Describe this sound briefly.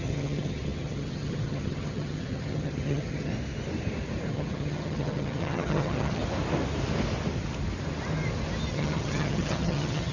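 Wind buffeting the microphone over choppy, churning sea water that splashes against the jetty rocks, the rough surf of an inlet stirred up by Hurricane Franklin's swell.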